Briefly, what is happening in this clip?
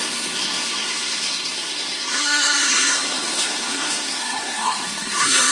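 Road traffic.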